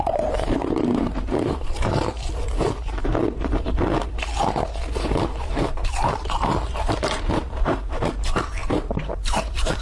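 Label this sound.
ice chewing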